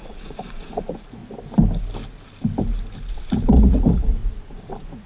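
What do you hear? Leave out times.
Water splashing and knocks against a plastic Hobie kayak hull as a large rainbow trout is netted and lifted alongside. The sounds come in irregular bursts.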